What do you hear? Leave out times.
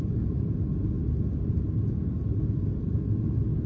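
Cabin noise of a Boeing 737-700 heard from a seat over the wing, its CFM56-7B engines at takeoff thrust.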